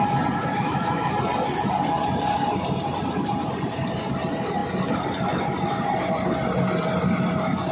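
John Deere tractor engine running while its PTO drives a tractor-drawn straw reaper chopping field stubble into straw: a steady mechanical din with constant whining tones over it.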